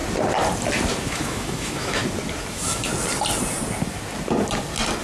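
Light kitchen handling sounds: a spoon stirring batter in a plastic mixing bowl, and a few soft knocks and clinks of dishes and utensils, the loudest right at the start.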